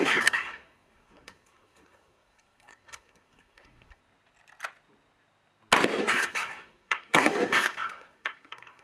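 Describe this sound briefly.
Shotgun fired at steel knockdown targets.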